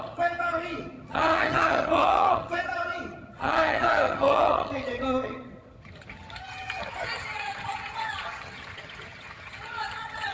Ketagalan Boulevard, Zhongzheng District - Protest Speech
Protest Speech, The assassination of the former president who is professor of speech, Sony PCM D50 + Soundman OKM II
Taipei City, Taiwan